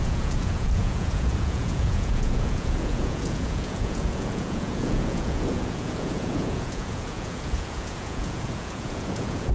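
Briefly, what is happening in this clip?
Heavy rain falling steadily.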